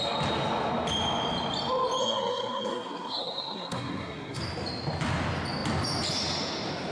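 Indoor basketball game: sneakers squeaking in many short high squeals on the hardwood floor, the ball bouncing on the court, and players calling out, with the echo of a large gym.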